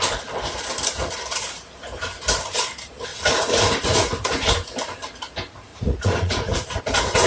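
Kittens moving about close by: soft, irregular pattering and rustling of paws on the floor and bedding, with a louder rustle near the end.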